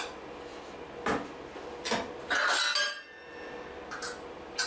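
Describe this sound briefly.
Handling sounds of ceramic wall tile being set: about half a dozen short scrapes and clinks of hard pieces.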